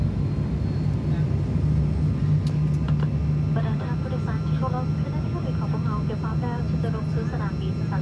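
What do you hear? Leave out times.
Steady cabin drone of a turboprop airliner in flight, with a constant low hum from the propellers.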